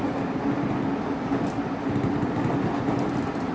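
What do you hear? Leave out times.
Nankai 1000 series electric train running, heard from the cab of the lead car.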